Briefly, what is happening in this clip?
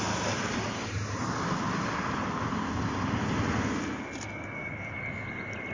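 Ilyushin Il-76TD-90VD's four Aviadvigatel PS-90A turbofans on final approach: a steady jet roar.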